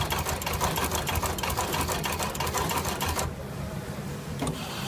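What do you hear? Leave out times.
Automatic radial-lead component insertion machine running, its insertion head cycling in a rapid, steady mechanical clatter over a low hum.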